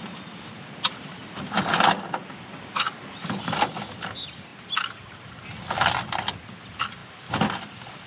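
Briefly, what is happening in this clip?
Small plastic containers being handled: irregular light clicks, taps and rustles as the screw cap of a plastic jar is twisted and a plastic tub is moved, with a few louder knocks spread through.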